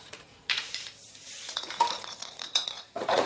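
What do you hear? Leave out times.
Parts of a homemade chain-reaction machine clicking and clattering on a hard floor as a ball knocks and dominoes and small blocks topple.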